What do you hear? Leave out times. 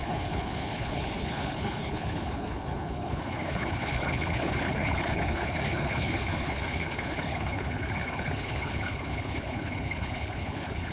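Alco-engined 44 class diesel-electric locomotive 4490 running under power as it slowly hauls a heritage passenger train past. The engine note swells several times as the train gets moving, and the passing carriages rumble along with it.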